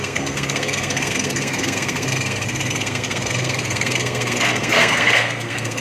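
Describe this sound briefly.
Mini crane's hoist motor running steadily as it winches an air-conditioner outdoor unit up on a rope.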